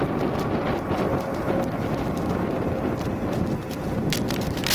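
Boeing 737-500 jet engines (CFM56-3 turbofans) running as the airliner moves along the airfield: a steady low rumble with a faint whine. A couple of short clicks come near the end.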